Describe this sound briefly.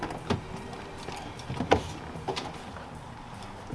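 SUV doors being unlatched and opened with a series of clicks and knocks.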